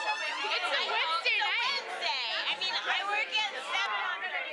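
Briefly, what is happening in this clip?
Several people talking over one another in a room, a busy overlapping chatter.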